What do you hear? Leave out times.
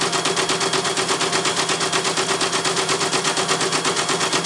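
CNY E900 computerized embroidery machine stitching a design: a fast, even clatter of needle strokes over a steady machine hum as the embroidery unit moves the hoop.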